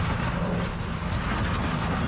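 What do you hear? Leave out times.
Freight train wagons rolling past close by, their wheels clattering over the rail joints.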